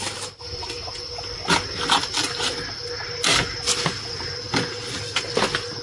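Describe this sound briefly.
Scattered light knocks and clicks of a person climbing a bamboo ladder and handling a banana bunch.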